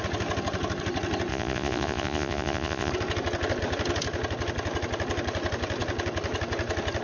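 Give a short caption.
A 3-inch-scale Burrell-style live-steam traction engine running, with a rapid, even beat.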